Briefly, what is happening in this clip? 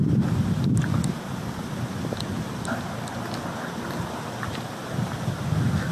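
Wind buffeting a phone's microphone.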